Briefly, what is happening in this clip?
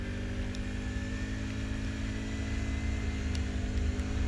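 Quad bike engine running under way.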